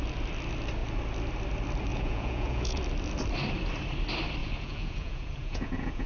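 Inside a moving car: steady low rumble of the engine and tyres on a wet road, as picked up by a dashcam. Two brief higher-pitched sounds stand out about three and four seconds in.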